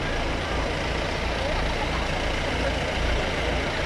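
Open-top safari jeeps idling: a steady low engine rumble.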